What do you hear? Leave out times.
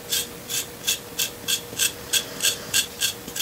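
The 90-degree spine of an LT Wright Kamrat knife scraping dry psoriasis scales off the skin of a shin in short, repeated strokes.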